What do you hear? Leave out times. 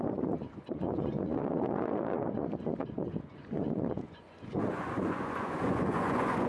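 Outdoor harbour-town ambience over a series of short clips, changing abruptly at each cut: wind on the microphone, lapping sea water and passing cars.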